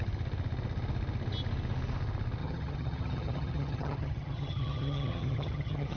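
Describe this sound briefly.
A motorcycle riding along a road, heard from an on-board camera.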